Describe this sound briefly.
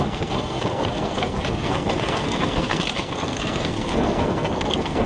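Mountain bike ridden fast downhill over dry dirt and rock: tyres crunching and the bike rattling, under steady wind rush on the camera's microphone.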